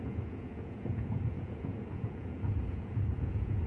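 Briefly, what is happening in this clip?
Road and engine noise of a car at highway speed heard from inside the cabin.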